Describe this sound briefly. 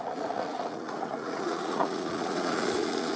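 Skateboard.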